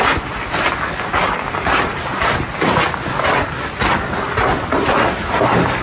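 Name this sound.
footsteps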